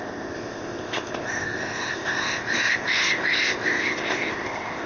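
A bird calling: a run of short, repeated calls, loudest about three seconds in, with a couple of faint clicks just before.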